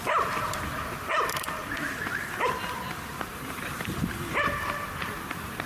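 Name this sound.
dog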